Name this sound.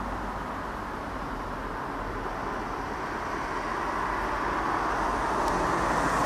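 jet airliner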